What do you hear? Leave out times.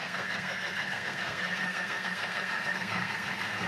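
Thermomix-type food processor running at full speed, its blades pureeing apple pieces: a steady high whine over a low hum.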